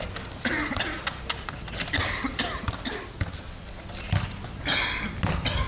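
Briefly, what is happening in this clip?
Football being kicked and bouncing on a tarmac court.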